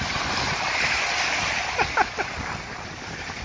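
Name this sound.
surf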